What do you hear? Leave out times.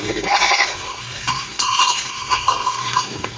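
Goats bleating several times over one another.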